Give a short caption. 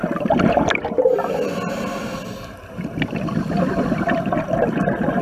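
Scuba regulator breathing underwater.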